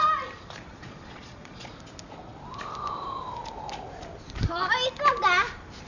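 A young child's wordless excited squeals and calls while playing: a short high squeal at the start, one long falling call in the middle, and a wavering, laughing cry near the end. Light footfalls click on the tiles in between.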